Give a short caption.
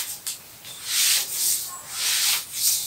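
Marker pen writing on a whiteboard: a faint, steady run of short scratchy strokes.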